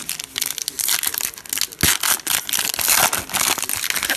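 The shiny wrapper of a Panini NBA Hoops trading-card pack being torn open, crinkling and crackling in quick sharp bursts, with a single thump about two seconds in.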